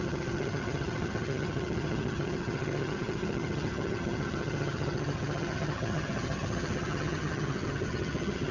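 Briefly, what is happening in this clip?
Stage 2 Honda GX200 single-cylinder engine, fitted with a Tillotson TCT mechanical fuel injection carburetor, running on its first start after the install.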